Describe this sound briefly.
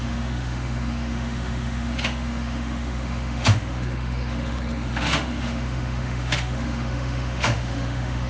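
Caterpillar E120B hydraulic excavator's diesel engine running steadily as the machine digs, its note lifting briefly a couple of times as the arm works.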